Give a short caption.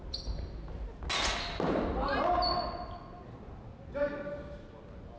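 Steel longswords clashing in a fencing exchange.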